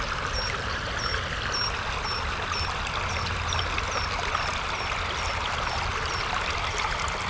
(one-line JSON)
{"title": "old part of river drava, melje - walk along the stream", "date": "2014-03-16 11:23:00", "latitude": "46.55", "longitude": "15.69", "timezone": "Europe/Ljubljana"}